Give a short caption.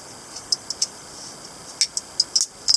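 Lever-lock stiletto switchblade being handled.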